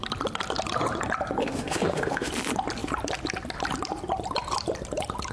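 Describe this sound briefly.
A person drinking water in long gulps from a plastic sports bottle.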